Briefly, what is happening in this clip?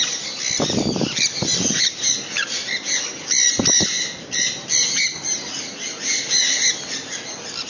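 A flock of sun conures squawking continuously, many shrill calls overlapping, with a few dull knocks.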